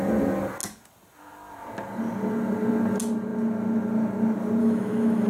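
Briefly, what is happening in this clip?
Small electric motors and gearing of a 2mm-scale model shunting tractor whining as it runs.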